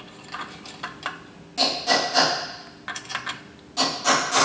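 Hammer striking a punch to tap a bearing carrier with new oil seals into a Johnson 30 HP outboard gearbox housing: two quick runs of metal-on-metal taps, about four in each, around two seconds in and again near the end, with a few lighter clicks between.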